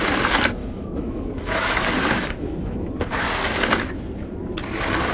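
Snow shovel pushed along a snowy sidewalk, scraping through the snow in four strokes of a little under a second each, about one every second and a half.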